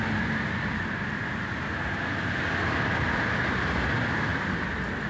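A vehicle passing at a distance: a steady rush that swells slowly to its loudest a little past the middle and fades near the end.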